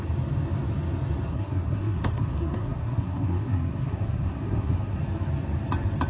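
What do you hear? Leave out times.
Poori deep-frying in hot oil in a steel pot: steady sizzling and bubbling over a constant low hum.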